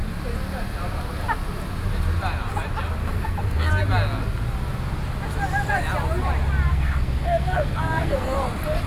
Guangming Rd., Beitou - in the roadside
Standing on the roadside, In front of a convenience store, Binaural recordings, People coming and going, Sony PCM D50 + Soundman OKM II
Beitou District, Taipei City, Taiwan